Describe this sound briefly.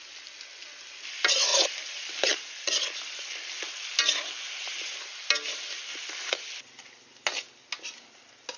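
Prawns with chopped garlic and chili frying in hot oil in a wok, sizzling, while a metal perforated ladle stirs them with quick clicks and scrapes against the pan.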